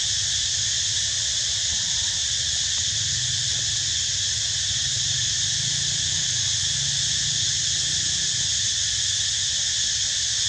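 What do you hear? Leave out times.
A steady chorus of insects droning, high-pitched and unbroken.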